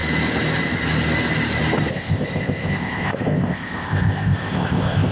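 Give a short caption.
Motorcycle engine running while riding along a road, the engine note shifting now and then, with road and wind noise.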